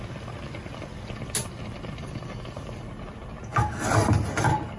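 Metal cooking pot handled on a gas stove: a sharp click about one and a half seconds in, then a short loud clatter of knocks and scraping about four seconds in as the pot is lifted off the grate. Throughout there is a steady low hiss.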